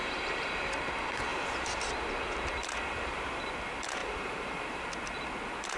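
Passenger train hauled by an Sr1 electric locomotive running away into the distance, its steady rail noise slowly fading. Three sharp double clicks are heard about two and a half, four, and five and a half seconds in.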